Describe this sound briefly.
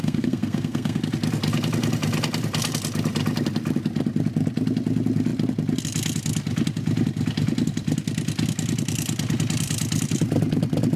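Motorcycle engine idling steadily through an aftermarket slip-on silencer with a carbon-fibre end cap, heard right at the exhaust outlet. A few brief, higher rattles come through now and then.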